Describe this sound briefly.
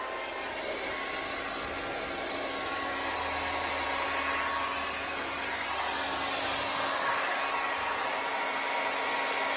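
Handheld hair dryer running steadily.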